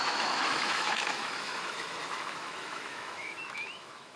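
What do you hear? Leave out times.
Motors of a radio-controlled Menzi Muck excavator model whining, the pitch rising and falling over and over as the arm works.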